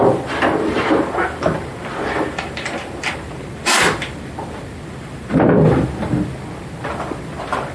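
Scattered knocks and clunks of a carpenter handling a nail gun and framing lumber, with one sharp, loud snap about three and a half seconds in.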